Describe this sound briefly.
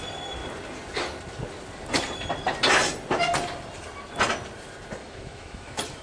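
Freight train hopper wagons rolling past on the rails: a steady rumble of steel wheels on track, broken by irregular metallic clanks and knocks from the wagons and couplings, with a few brief thin wheel squeals.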